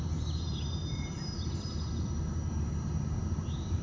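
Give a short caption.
Outdoor ambience: a few short bird chirps and a brief warbling phrase over a steady low rumble and a faint steady high tone.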